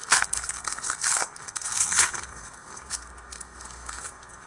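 Foil trading-card pack wrapper crinkling and tearing as it is ripped open by hand, loudest for about the first two seconds, then dying down to faint rustles.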